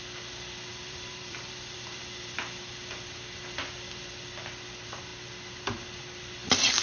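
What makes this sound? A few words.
frying food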